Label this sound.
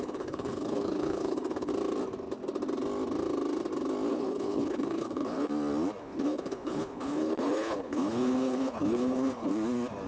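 motorcycle engine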